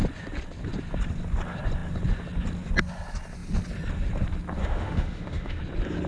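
A runner's footfalls on grass and dirt track with the body-worn camera jostling, over steady wind rumble on the microphone. A single sharp click about three seconds in.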